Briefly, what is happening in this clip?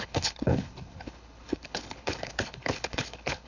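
A deck of stiff paper tarot cards shuffled and handled on a velvet cloth.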